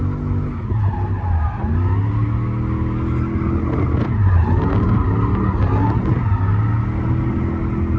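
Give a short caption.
Drift car, heard from inside the cabin, sliding sideways through a drift. The engine revs rise and fall again and again while the tyres skid and squeal.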